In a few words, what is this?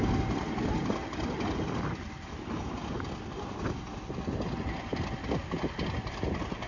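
diesel locomotive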